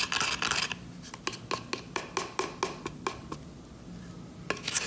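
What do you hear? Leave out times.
A small spatula scraping pressed eyeshadow out of a palette pan: runs of quick scratching strokes.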